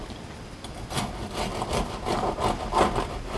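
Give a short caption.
Serrated bread knife sawing through the crisp crust of a sourdough loaf on a wooden cutting board.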